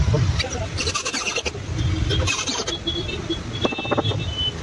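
Handheld electric drill run in two short bursts, about a second and a half and two and a half seconds in, drilling or driving screws into MDF panels of a woofer box, over a steady low rumble.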